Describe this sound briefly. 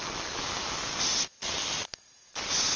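Compressed-air blow gun hissing in blasts, switched on and off sharply.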